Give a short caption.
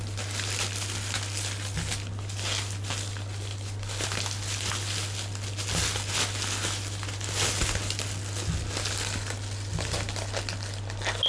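Clear plastic packaging crinkling and rustling as it is unwrapped by hand.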